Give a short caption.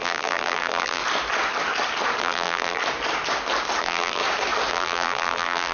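Audience applauding, steady and dense clapping that holds at an even level throughout.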